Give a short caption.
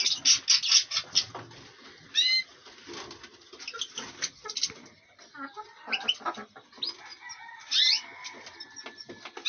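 A group of European goldfinches twittering and chirping in quick, high runs of notes, with short clicks and the odd wingbeat.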